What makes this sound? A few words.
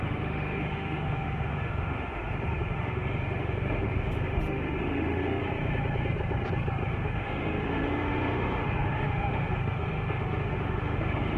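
motorcycle engine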